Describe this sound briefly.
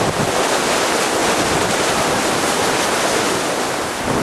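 Wind buffeting the microphone over the continuous rush of breaking waves and water along the hull of a sailing yacht driving through rough seas.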